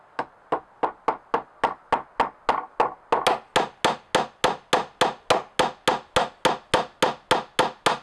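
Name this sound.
hammer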